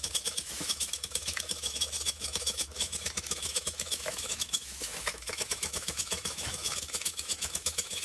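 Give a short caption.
Knife blade scraping rapidly down a block of hard clear ice, shaving it into fine flakes.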